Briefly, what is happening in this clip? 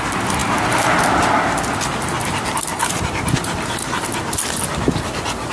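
A dog panting hard with its mouth open after exertion.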